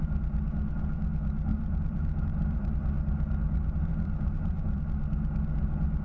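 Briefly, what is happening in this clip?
Fishing boat's engine running steadily at low revs, a constant deep drone that does not change.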